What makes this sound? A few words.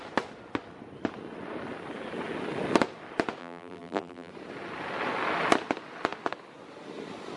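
fireworks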